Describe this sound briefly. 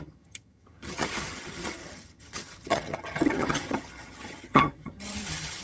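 Hard objects knocking and clattering as items are lifted and set down among clutter.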